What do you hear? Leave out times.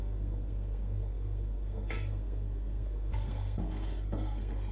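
Whole spices (peppercorns, cardamom pods, cloves, cinnamon sticks, star anise) landing in a dry nonstick frying pan.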